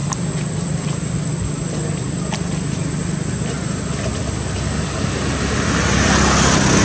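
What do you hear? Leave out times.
Motor traffic: a steady engine hum.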